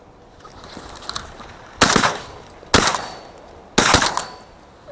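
Shotguns firing at flying ducks: a rapid series of sharp reports about a second apart, starting two seconds in, with the last two almost together. They come from an Armsan 612 semi-automatic 12-gauge and a second hunter's gun.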